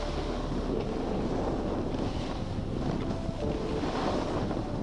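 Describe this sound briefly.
Wind buffeting the microphone, a loud, steady rush with heavy low rumble, as from a camera moving fast down a ski slope.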